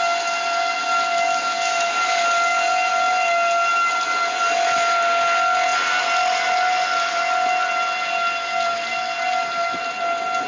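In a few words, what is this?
warning siren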